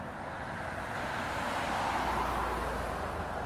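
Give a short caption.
Two fighter jets flying over in formation.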